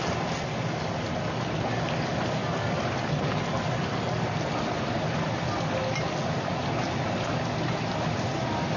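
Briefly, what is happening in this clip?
Diced Spam frying in a saucepan of hot oil, a steady sizzle and bubbling.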